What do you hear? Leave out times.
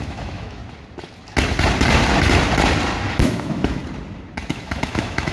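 Aerial fireworks display: volleys of shells launching and bursting in rapid succession, with sharp bangs over dense crackling.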